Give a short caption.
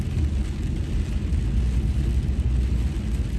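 Steady road noise heard inside a moving car on a wet freeway: a deep rumble that swells and eases at times, over a hiss of tyres on the wet road.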